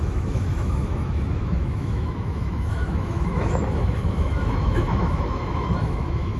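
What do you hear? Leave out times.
Interior running noise of an SMRT C151C metro train between stations: a steady low rumble of wheels on the track, with a faint whine coming and going and a few short clunks.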